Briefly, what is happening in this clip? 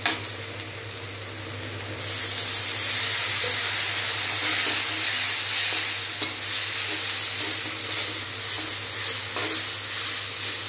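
Onions and spices sizzling in oil in a black iron karahi, stirred with a flat spatula that scrapes the pan and knocks against it in a few sharp clicks, over a steady low hum.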